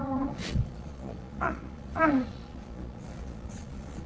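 Baby's high-pitched coos and squeals: a held call at the start, then two short calls near the middle, the second falling in pitch.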